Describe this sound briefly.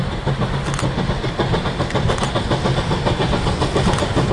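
A Durango & Silverton K-28 2-8-2 narrow-gauge steam locomotive working hard with a freight train.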